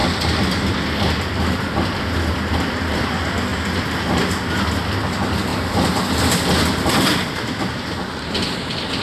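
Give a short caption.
Cabin noise of an articulated city bus on the move.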